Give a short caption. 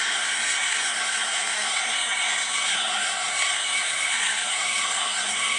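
HO scale model freight train rolling by, a steady mechanical whir of the locomotive motors and the wheels running on the rails.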